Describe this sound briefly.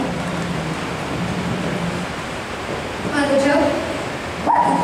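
A small dog barking in short, sharp barks.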